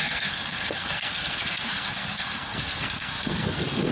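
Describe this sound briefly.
Diesel farm tractor engine running steadily while pulling a disc harrow through tilled soil.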